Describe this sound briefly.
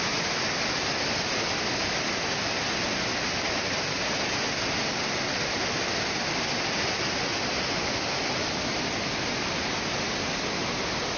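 A river in full flood pouring through rapids and over falls: a steady, unbroken rush of churning water.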